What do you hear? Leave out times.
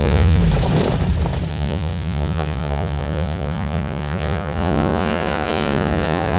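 Mercedes-AMG G63's 4.0-litre biturbo V8 revving and pulling hard off-road, with tyres working over loose gravel and dirt.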